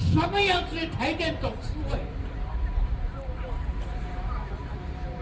Antinuclear Civic Forum, Energy experts are well-known speech, Sony PCM D50 + Soundman OKM II
中正區 (Zhongzheng), 台北市 (Taipei City), 中華民國